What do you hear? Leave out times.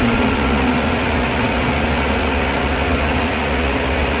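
Seibu 2000 series field-chopper-controlled electric train running at speed, heard from inside a passenger car: a steady rumble of wheels on rail with a constant low hum and faint higher tones.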